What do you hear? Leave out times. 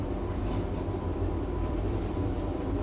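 1980 Schmidt-Medebach passenger lift.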